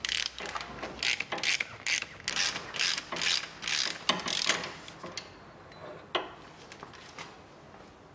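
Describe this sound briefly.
Socket ratchet clicking in short runs as the 14 mm bolt holding the drive-belt tensioner is undone.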